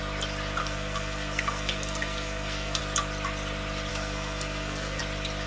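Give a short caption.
Water in a turtle tank trickling and dripping in small, irregular drops over a steady low hum.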